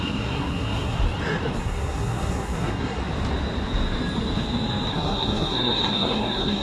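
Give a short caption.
Class 350 electric multiple unit pulling into the platform, with a shifting whine from its motors and brakes as it slows.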